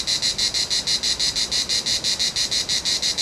Soundscapes > Nature
Rua Outeiro de São Pedro
Clicara sounds recorded in central Portugal close to a lake, smooth wind in the background
cicara, lake, cricket, insect